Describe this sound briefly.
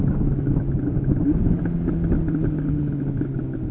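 Honda CB750 Seven Fifty's air-cooled, carburetted inline-four, on a stock exhaust run without mufflers, pulling up through the gears. The pitch climbs with the throttle and drops sharply at each upshift.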